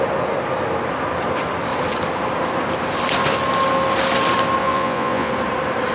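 A heavy neodymium fishing magnet on a rope splashes into creek water once, about three and a half seconds in, over a steady background hum.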